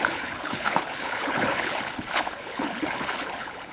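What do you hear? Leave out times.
Light splashing and lapping of river water as a dog swims across, with scattered small clicks throughout.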